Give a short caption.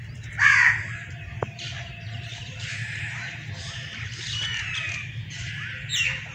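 A flock of mynas calling as they feed: a continual run of short harsh calls and squeaky chirps.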